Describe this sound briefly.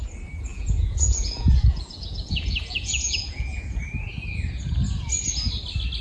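Several wild songbirds singing and calling in woodland, with quick runs of repeated high notes and trills, over a low rumble.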